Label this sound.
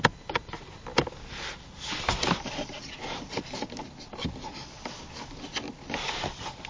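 car switches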